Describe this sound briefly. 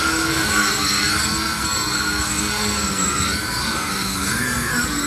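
Electric motor and propeller of a Twisted Hobbies Crack Laser foam RC plane humming as it prop-hangs nose-up in a hover. The pitch keeps wavering up and down with the throttle corrections that hold the hover.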